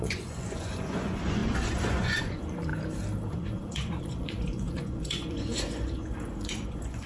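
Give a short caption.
A person chewing a mouthful of spicy instant noodles close to the microphone, with scattered small wet clicks.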